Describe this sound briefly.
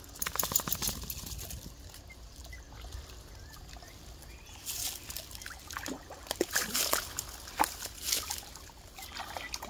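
Dogs wading in a shallow, muddy creek pool.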